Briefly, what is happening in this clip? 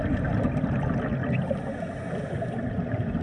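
Water noise muffled by a GoPro's waterproof housing during a scuba dive, steady and heaviest in the low range.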